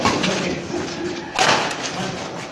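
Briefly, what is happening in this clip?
Badminton rackets striking a shuttlecock back and forth in a doubles rally: three sharp hits.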